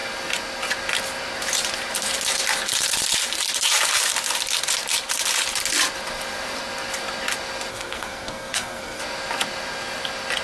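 Trading-card pack wrapper being torn and crinkled open for a few seconds, loudest about three seconds in, followed by a few faint taps as the cards are handled.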